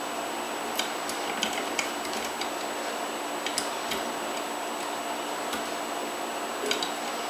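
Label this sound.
kinetic sculpture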